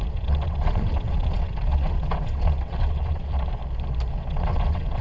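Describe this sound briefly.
Ford Fiesta 1.2 engine running hard under racing load, heard from inside the cabin with a heavy low rumble.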